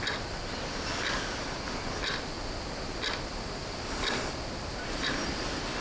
Sound effects > Other mechanisms, engines, machines
ticking of the clock
clock, ticking, time